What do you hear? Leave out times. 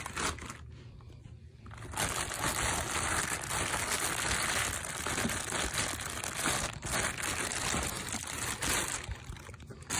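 Clear plastic packaging bag crinkling and rustling as a vacuum power head is pulled out of it by hand.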